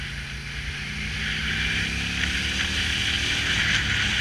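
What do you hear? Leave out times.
Motorcycle engine running on the move.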